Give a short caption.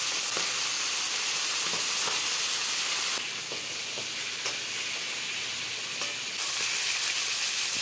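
Whole tilapia frying in hot oil in a kadai.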